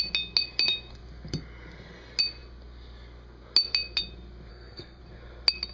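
A metal fork clinking and scraping against a glass jar while pickles are fished out. The sharp, ringing clinks come irregularly in small clusters: a quick run in the first second, single ones around 1.5 and 2.5 seconds, three together near 4 seconds and two near the end.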